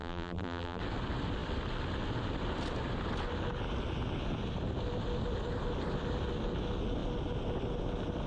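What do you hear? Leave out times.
Steady wind rumble on the microphone and tyre noise on packed dirt as an Onewheel GT-S electric board rides fast.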